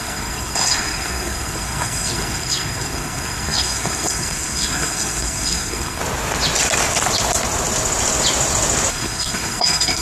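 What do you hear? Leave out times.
Scattered light clinks and knocks of metal camp cookware being handled.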